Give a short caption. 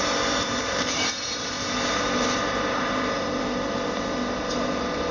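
Steady mechanical hum of the air blower feeding a charcoal blacksmith's forge.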